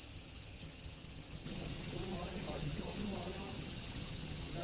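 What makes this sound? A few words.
insects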